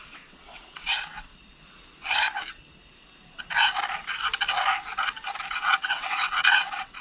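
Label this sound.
scraping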